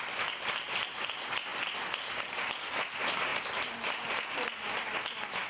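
Audience applauding steadily, many hands clapping at once at the end of a talk.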